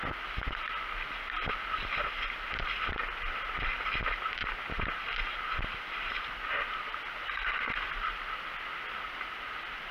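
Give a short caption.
Footsteps and gear of a player walking over a dry forest floor.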